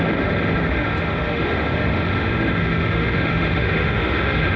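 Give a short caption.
Steady engine noise of a vehicle.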